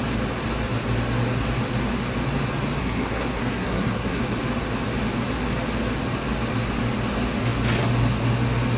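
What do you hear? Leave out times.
Steady low mechanical hum and hiss of a running fan.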